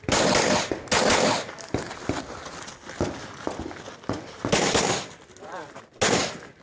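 Handgun shots fired in quick pairs, about nine in all, each with a short echo, with a pause of about three seconds between the second and third pairs.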